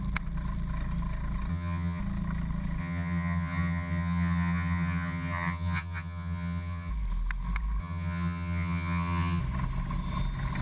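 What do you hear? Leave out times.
Flat-nose school bus engine running steadily, heard from inside the cab, with a few short knocks.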